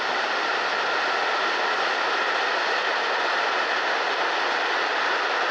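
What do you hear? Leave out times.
Freight train of covered goods wagons rolling past on the track: a steady rush of wheel and rolling noise.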